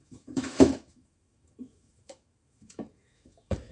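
Bottles being handled on a desk: a rustling clunk about a second in, a few faint clicks, and a sharp knock near the end as one is picked up or set down.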